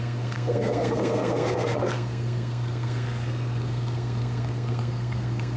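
Sharpie S-Gel pen scratching on planner paper for about a second and a half, starting about half a second in, as the pen is worked to get it writing; it is skipping and not writing well. A steady low hum runs underneath throughout.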